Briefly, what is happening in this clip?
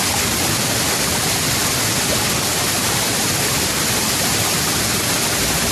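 Steady rushing of the Summerhill Force waterfall: an even, unbroken wash of falling water.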